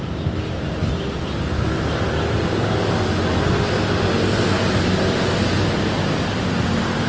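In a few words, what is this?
engine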